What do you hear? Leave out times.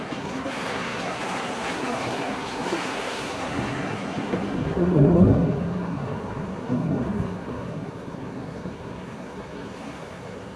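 Steady rain falling.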